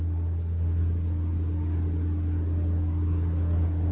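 Heavy-haul truck's diesel engine running steadily under load, a constant low drone that holds one pitch.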